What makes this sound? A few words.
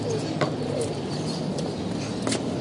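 bird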